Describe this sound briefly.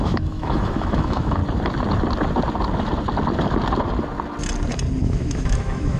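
Mountain bike riding down a dirt trail, heard from a camera on the bike or rider: wind on the microphone and a steady rumble of tyres over rough ground, with the bike clattering.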